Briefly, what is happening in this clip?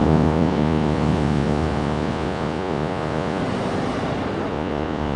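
Steady low background rumble.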